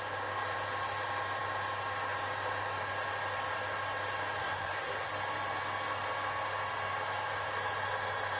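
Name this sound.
lathe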